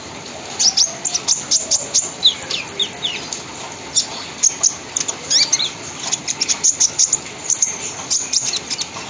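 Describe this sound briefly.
Olive-backed sunbird (kolibri ninja) singing in its cage: long runs of rapid, sharp, high-pitched chirps and trills in a chattering 'crewet' style.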